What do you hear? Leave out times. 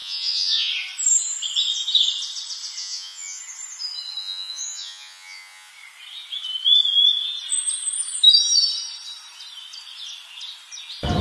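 Birds chirping and singing outdoors in a series of short, varied calls.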